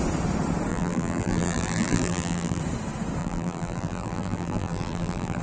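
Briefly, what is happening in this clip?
Riding on a two-wheeler: wind rushing over the microphone over a steady engine hum and road noise.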